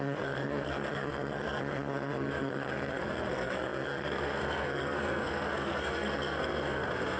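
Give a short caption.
Quadcopter's electric motors and propellers whirring steadily, heard close up from a camera mounted on the frame, the pitch wavering slightly as the craft manoeuvres.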